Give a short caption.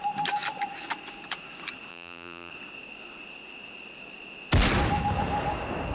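Airsoft sniper rifle shots with a loud, echoing report.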